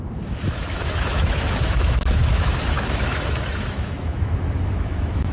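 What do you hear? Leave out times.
Low wind rumble.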